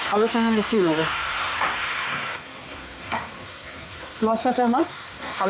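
Potatoes in a spiced masala paste sizzling in hot oil in a non-stick kadai, stirred with a silicone spatula that scrapes the pan now and then. The sizzle drops away abruptly a little over halfway through and comes back near the end.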